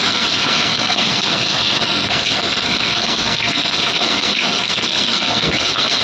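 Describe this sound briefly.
Fish pieces shallow-frying in hot mustard oil, a steady sizzle with fine crackling.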